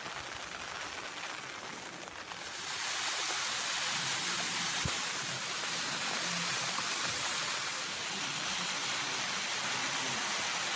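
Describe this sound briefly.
Rain falling steadily, a dense even hiss.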